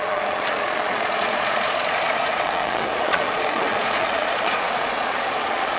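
DT-75 crawler tractor, fitted with a combine's diesel engine, running steadily as it crawls along on its tracks.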